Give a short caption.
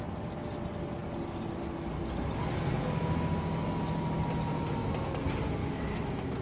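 Interior sound of a Scania N94UD double-decker bus under way: its 9-litre diesel and ZF automatic gearbox pull hard through two surges of acceleration with a thin whine rising and falling.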